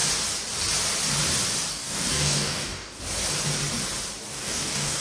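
A second coat of white emulsion paint being applied to a wall: a swishing noise that swells and dips about once a second, one swell per stroke.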